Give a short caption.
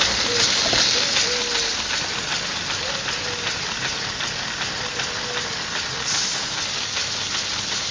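LEGO pneumatic V8 engine running on compressed air, with a steady hiss of exhausting air.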